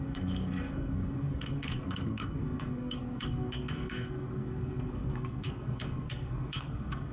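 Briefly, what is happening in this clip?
A spoon clinking and scraping against a small bowl while stirring a thick mayonnaise-and-ketchup sauce, in quick, irregular taps with a few short pauses.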